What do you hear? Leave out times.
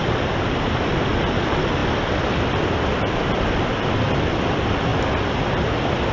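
Shallow river riffle rushing over cobbles.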